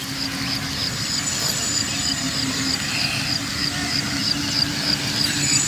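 Outdoor ambience: a high-pitched chirp repeating evenly about five times a second, over a steady low hum and a low rumble of wind.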